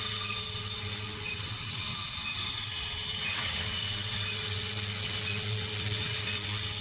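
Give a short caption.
Align T-REX 450 Pro electric RC helicopter flying, its motor and rotor giving a steady whine that grows louder as it comes closer.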